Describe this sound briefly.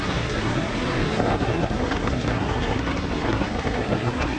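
Motorcycle engine running on the move under heavy wind noise on an action camera's microphone: a loud, steady rush.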